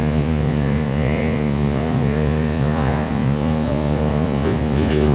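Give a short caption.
Steady electrical hum with faint voices in the background.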